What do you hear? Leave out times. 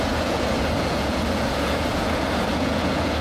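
Small waves breaking and washing over a flat beach, a steady rush of surf, with wind rumbling on the microphone.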